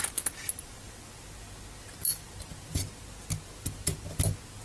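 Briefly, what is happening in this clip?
Small metal parts of a 5-cylinder radial engine model kit clicking, clinking and scraping as they are handled and fitted together: irregular taps with a few sharper clicks.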